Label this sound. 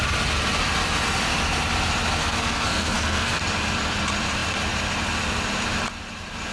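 car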